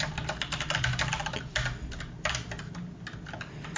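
Typing on a computer keyboard: a quick run of keystrokes through the first second and a half, then a few scattered key presses.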